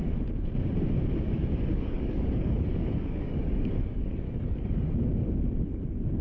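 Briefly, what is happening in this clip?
Airflow from a tandem paraglider in flight buffeting the action camera's microphone.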